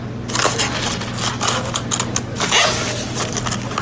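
Paper and cardstock rustling and scraping in short, irregular bursts as paper shred, trim and paper flowers are pushed into a cardstock box, with one sharp tap near the end.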